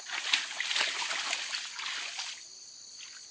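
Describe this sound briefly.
Water splashing and sloshing irregularly as hands scoop water and shift stones in a shallow stream, with a few knocks, over insects trilling steadily.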